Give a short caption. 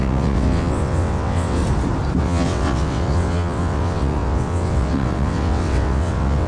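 Wind buffeting the microphone in a steady rumble, with a few faint clicks and taps of the fuel pump sending unit's metal bracket and lines as it is lifted out of the tank.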